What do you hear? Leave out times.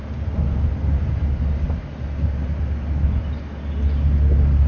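Car engine and road noise during a drive, the low engine hum shifting in pitch with speed.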